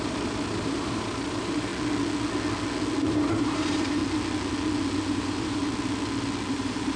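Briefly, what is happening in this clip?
A steady low rumble, engine-like.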